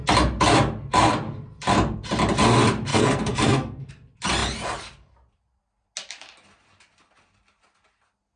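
Cordless drill run in about nine short bursts into timber, working a screw hole in a wooden trough, for about five seconds. A few faint taps follow about a second later.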